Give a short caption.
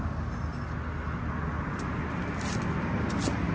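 Cleaver chopping vegetable stalks on a wooden chopping board.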